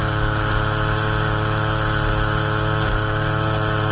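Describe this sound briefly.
String trimmer running steadily at high speed, its line edging the turf along a concrete sidewalk: a constant engine whine.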